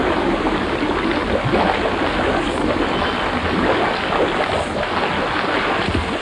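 Steady rushing water noise, from water around a car sunk underwater.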